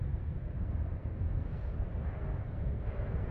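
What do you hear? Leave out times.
Steady low rumble of a vehicle on the move: engine and road noise.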